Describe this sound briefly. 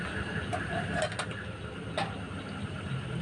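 Portable gas cartridge stove burning under a kettle, a steady hiss mixed with light rain.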